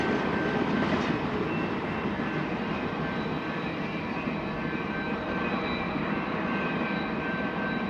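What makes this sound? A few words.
freight train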